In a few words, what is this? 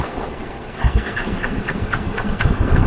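motorcycle engine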